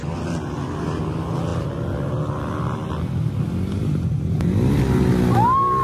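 Supermoto motorcycle engines running, their pitch rising and falling as the riders rev, with a clear climb in pitch about five seconds in. Near the end a single high steady tone sounds over them for about a second.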